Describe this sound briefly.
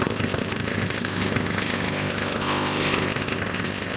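Several racing lawn mower engines running hard around a dirt track. Their pitch rises and falls as the mowers come past and move away, and the sound swells several times.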